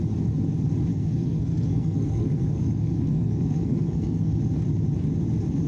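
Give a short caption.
Boeing 777-200 cabin noise in flight after takeoff: a steady, deep roar of the engines and the rushing airflow, unchanging throughout.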